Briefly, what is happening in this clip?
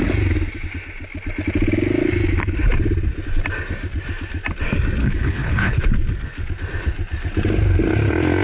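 Motorcycle engine running under way.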